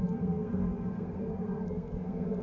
Anykščiai, Lithuania, railway bridge unheard
sound exploration of old railway bridge: contact microphones and electromagnetic antenna